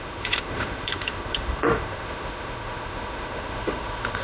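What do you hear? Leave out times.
Light, scattered clicks and taps of a small bent brass sheet part being handled and turned in the fingers.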